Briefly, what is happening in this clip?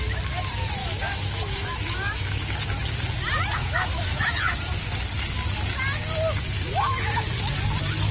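Ground-level fountain jets of a splash pad spraying and splashing steadily onto wet paving. Many children's voices call and shout over the water throughout.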